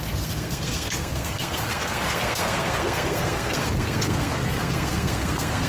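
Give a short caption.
Heavy rain falling steadily, with separate drops striking close by.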